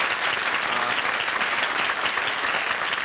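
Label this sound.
applause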